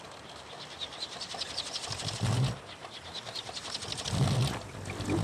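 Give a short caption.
A four-metre kolecer, a Sundanese wooden wind propeller on a tall pole, starts turning in the wind, its blades beating faster and faster.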